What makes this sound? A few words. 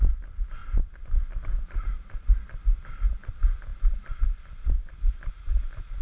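footsteps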